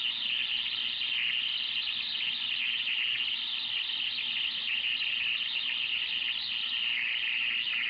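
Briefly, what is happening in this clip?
Stryker SR-955 10-meter transceiver's speaker giving out an odd, steady, high-pitched hissing squeal: an unidentified noise drifting down the 11-meter band, which most listeners would take for atmospheric noise.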